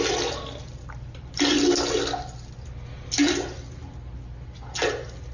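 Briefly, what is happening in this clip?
A person slurping liquid loudly from a bowl.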